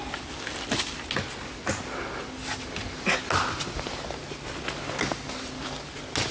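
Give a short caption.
Scattered, irregular sharp taps and scuffs of bare hands and feet gripping and shifting on a thin tree trunk during a barefoot climb.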